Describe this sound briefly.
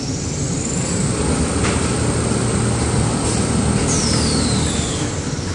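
Toilet-paper and kitchen-towel converting line running: a steady machine rumble.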